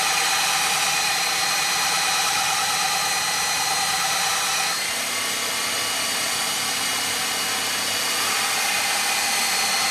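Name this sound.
belt sander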